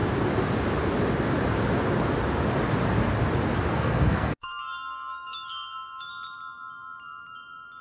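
A steady rushing outdoor noise, then, after an abrupt cut about four and a half seconds in, a wind chime tinkling: scattered high dings over a few held ringing tones, slowly growing fainter.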